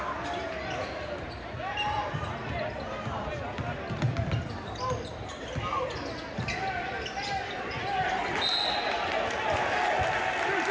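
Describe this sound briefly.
Basketball game in a gymnasium: a ball bouncing on the hardwood court under the chatter and shouting of the crowd in the stands, echoing in the large hall.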